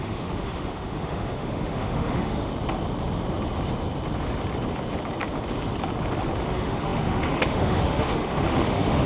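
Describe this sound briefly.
Wind buffeting the camera microphone over the rumble of a mountain bike rolling fast along a dirt singletrack trail, with occasional clicks and rattles from the bike.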